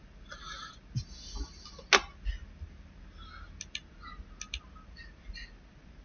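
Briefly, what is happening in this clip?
Computer mouse clicking: about ten short, sharp clicks scattered over near silence.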